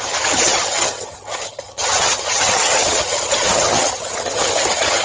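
Thin white wrapping crinkling and rustling as a plate is unwrapped by hand, in uneven handfuls with a short lull about one and a half seconds in.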